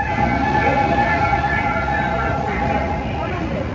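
A Seoul Subway Line 5 train pulling into the station, sounding a steady multi-tone horn for about two and a half seconds, starting half a second in, over the low rumble of the approaching train.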